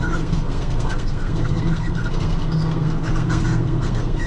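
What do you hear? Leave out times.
Diesel tractor engine running steadily while driving a rotary cutter (bush hog) through the grass, its note shifting a little now and then.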